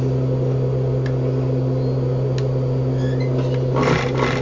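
Four-thread overlock (serger) machine running idle with a steady low motor hum, not yet stitching. About four seconds in there is a short burst of noise as the fabric is fed under the presser foot.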